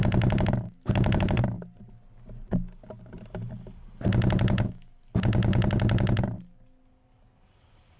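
Airsoft gun firing on full auto in four short bursts of rapid, evenly spaced shots: two close together near the start and two more about four and five seconds in, with a single click between them.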